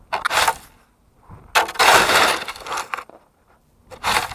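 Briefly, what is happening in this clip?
Snow shovel scraping and chopping at packed snow and slush on a road edge.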